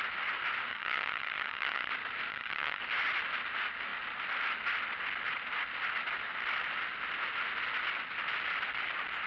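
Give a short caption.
Steady rushing road and wind noise of a vehicle travelling along a road, with no clear engine note and no sudden events.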